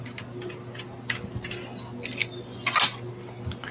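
Scattered light clicks and taps at a work table, the loudest about three seconds in, over faint room noise and a low steady hum.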